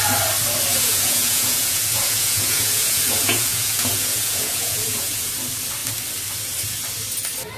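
Green chillies sizzling as they roast on a flat iron pan, turned now and then by a metal spoon; the sizzle cuts off abruptly near the end.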